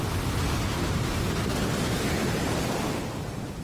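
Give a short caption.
Ocean surf breaking and washing up the shore.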